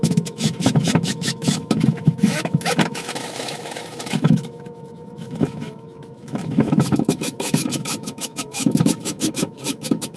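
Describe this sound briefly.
Rapid, jumbled scraping and clicking of a trowel spreading and combing thinset mortar, played back sped up as in a time-lapse.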